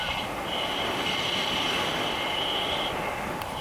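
Airflow rushing over the camera microphone during a tandem paraglider flight, a steady windy hiss. A thin, high, steady whistle sounds for about two seconds in the middle.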